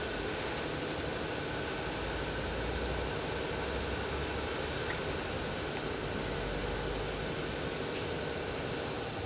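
Automatic foam peeling machine running: a steady mechanical hum and whir that cuts off abruptly near the end.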